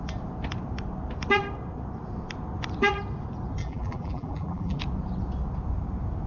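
A car horn chirps briefly twice, about a second and a half apart: the 2019 Ford Mustang GT signalling that it has been locked from its key fob. A few light clicks and a steady low outdoor rumble lie underneath.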